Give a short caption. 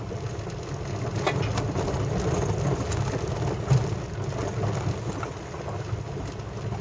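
A car rolling slowly over a rough gravel road, its tyres crunching and crackling on loose stones over a low rumble from the car.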